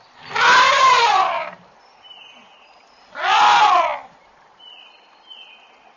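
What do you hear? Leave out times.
Elephant trumpeting.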